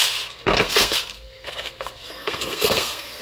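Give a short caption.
Tissue paper crinkling and rustling as it is pulled back from shoes in a cardboard shoebox. It comes in long stretches with quieter pauses, and a couple of sharp knocks stand out.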